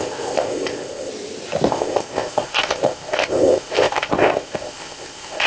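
Brand-new Dollar Tree 3x3 puzzle cube being turned by hand: a quick, irregular run of plastic clicks and scratchy layer turns from a stiff, cheap cube.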